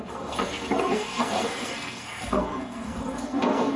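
Liquid pouring in a stream from a vessel into a large cooking pot of masala, gushing and splashing.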